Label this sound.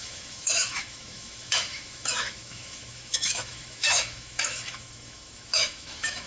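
spoon stirring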